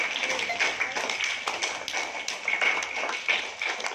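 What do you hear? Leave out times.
Uneven, scattered clapping from a small group of young children, claps landing irregularly rather than in unison.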